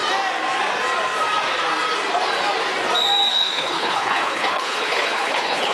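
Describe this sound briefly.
Spectators' voices in a large, echoing gymnasium: overlapping talk and shouts, with a few brief high-pitched tones.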